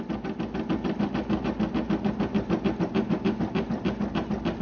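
Brother embroidery machine stitching out the letter B of an embroidery design, its needle running in a quick, even rhythm of several stitches a second over a steady motor hum.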